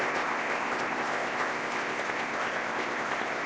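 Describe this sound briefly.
Audience and choir applauding: dense, steady clapping that holds at an even level throughout.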